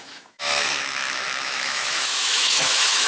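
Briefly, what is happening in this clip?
Bathroom sink tap running.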